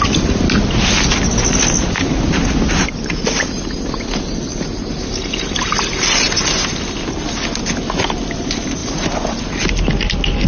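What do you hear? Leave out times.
Steady high-pitched insect chorus, with scattered clicks and small splashes from hands washing cut fish pieces in a steel bowl of water.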